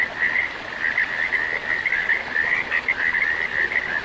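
Chorus of frogs calling together, a dense pulsing trill held at one high pitch.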